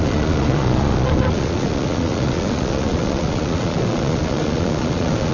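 Muddy floodwater in a swollen stream rushing over rocks and a low ledge: a loud, steady, unbroken wash of water noise.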